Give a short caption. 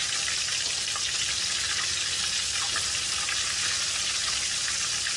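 Flour-coated prawns deep-frying in hot oil in a stainless steel wok.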